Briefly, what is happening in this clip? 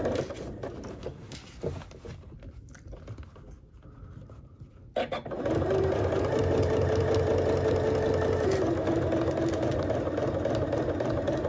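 Domestic sewing machine stitching in short runs.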